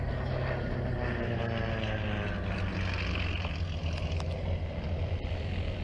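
Propeller airplane engine passing by, its pitch falling as it goes, over a steady low rumble.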